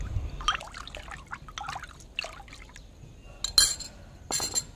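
Water sloshing and trickling in a plastic basin of rice-washing water as a small bowl with a metal spoon is dipped and rinsed in it, pouring dissolved shrimp paste into the water. There are light clinks, and two sharper, louder knocks about four and nearly four and a half seconds in.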